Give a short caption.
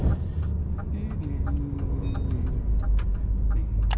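Tatra Phoenix tipper truck's diesel engine running with a steady low rumble.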